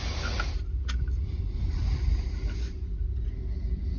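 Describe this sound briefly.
Small clicks and scrapes of the laser level's plastic internal parts being handled and slid into place by hand, over a steady low hum.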